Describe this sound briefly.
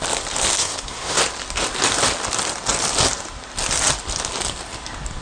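White plastic mailer bag crinkling and rustling as it is pulled open and handled.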